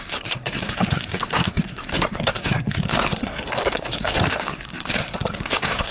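Nylon webbing handled on a tabletop: small irregular scuffs, rustles and taps as the MOLLE strap of an M4 magazine pouch is pushed through the loops of a battle belt.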